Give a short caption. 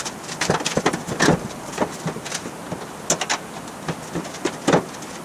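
Aluminum boat-tail body shell being lifted and set down over the speedster's frame and fuel tank: irregular clanks, taps and scrapes of thin sheet aluminum on metal.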